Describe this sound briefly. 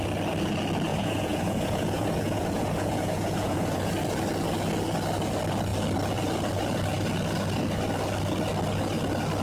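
Bristell light aircraft's engine and propeller running steadily in level flight, heard from inside the cockpit as a constant drone with rushing airflow.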